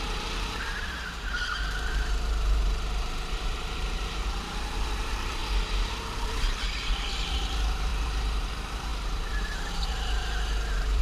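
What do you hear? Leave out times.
Onboard sound of a rental go-kart engine running on a lap, its pitch rising and falling with the throttle, over a heavy low rumble. Several brief high squeals, likely the tyres, come in the corners.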